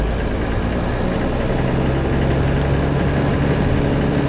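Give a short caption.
Engine and road noise of a moving vehicle heard from inside its cabin: a steady low rumble.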